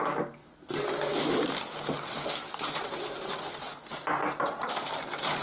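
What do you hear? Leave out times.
Brown packing paper rustling and crinkling as hands rummage through it, with a few sharp clicks of small miniature vehicle models being set down on a wooden tabletop.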